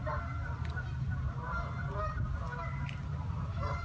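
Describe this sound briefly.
Canada geese honking in many short, repeated calls over a steady low rumble.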